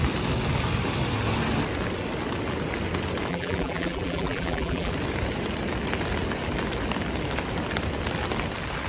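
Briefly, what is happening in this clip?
Heavy rain falling, with scattered sharp ticks of drops.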